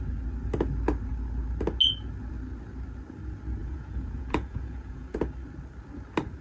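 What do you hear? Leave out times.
Scattered clicks from a laptop's pointer buttons, about a dozen spread out, as on-screen letters are picked up and moved.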